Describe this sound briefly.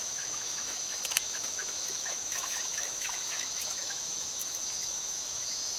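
A steady high-pitched insect chorus.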